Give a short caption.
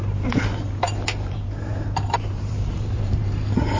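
A metal combination spanner clinking and scraping against the front axle nut and hub of a motorcycle as the front axle is loosened: scattered sharp clinks.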